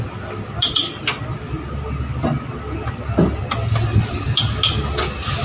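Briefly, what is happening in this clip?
Hand tools and metal engine parts clinking and tapping during a cylinder head teardown: scattered sharp metallic clicks, some in quick pairs.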